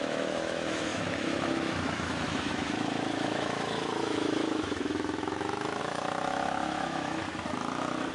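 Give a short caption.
Small quad bike (ATV) engine running as it is ridden, its pitch rising and falling with the throttle.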